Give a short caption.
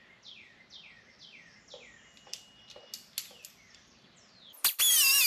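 A small hand-held grinder, most likely air-powered, grinding fresh primer off the sheet metal of a car's wheelhouse.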